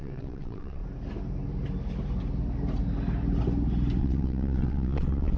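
Low rumble of a military helicopter approaching overhead, growing steadily louder.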